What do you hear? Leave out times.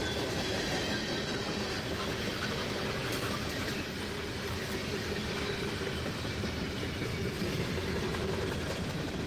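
Freight cars of a mixed freight train, tank cars and covered hoppers, rolling past close by: a steady rumble and clatter of steel wheels over the rail joints.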